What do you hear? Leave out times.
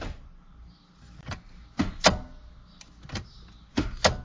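Clicks and light metallic knocks from hand tools working a socket on the Ford Grand Marquis' gear-shift linkage bolt, over a steady low hum.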